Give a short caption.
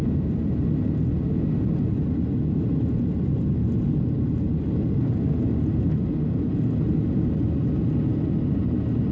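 Jet engines and airflow of a Boeing 737 climbing after takeoff, heard inside the cabin over the wing: a deep, even rumble with a faint steady whine above it.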